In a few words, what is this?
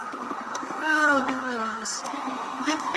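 voice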